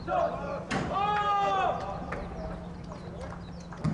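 A young male player's drawn-out shout, about a second long and rising then falling, with other voices around it: a team-huddle rallying call. A sharp knock comes just before it.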